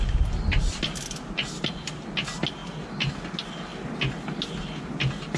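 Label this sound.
oil pump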